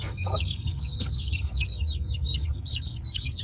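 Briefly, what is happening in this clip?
Domestic chicken chicks peeping: a dense, continuous run of short, high, falling peeps.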